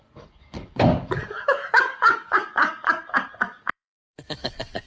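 A person laughing in a run of rhythmic bursts, about three a second, starting about a second in; after a short break, quicker and quieter laughter starts again near the end.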